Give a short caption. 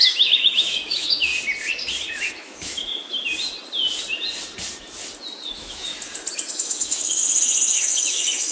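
Small birds chirping and singing, with many quick calls throughout.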